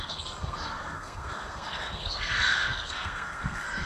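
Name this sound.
crow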